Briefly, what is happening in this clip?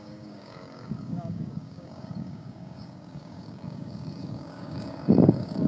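Engines of a giant multi-engine radio-controlled foam airplane droning as it flies overhead.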